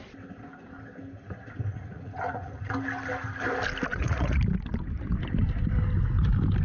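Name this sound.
draining water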